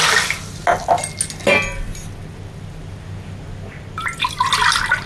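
Water poured from a small bowl onto granulated sugar in a steel kadhai for sugar syrup, splashing loudly for about half a second at the start. A few light clinks follow, and a softer splashing comes near the end.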